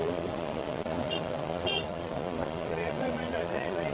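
Ambient sound of a busy shop: indistinct voices over a steady hum, with two short high-pitched toots about a second and a half and two seconds in.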